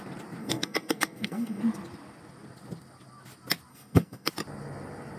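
Kitchen items being handled: a series of sharp clicks and knocks, clustered about a second in and again about four seconds in, the loudest a single knock just after four seconds.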